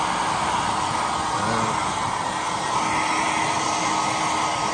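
Ionic hair dryer blowing steadily at close range, an even rushing with a faint steady hum. It is heating a plastic headlight eyebrow trim to soften its bend so it sits flush on the headlight.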